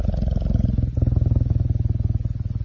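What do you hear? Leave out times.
Caracal purring while it suckles on a person's thumb: a low, fast-pulsing rumble in two long stretches.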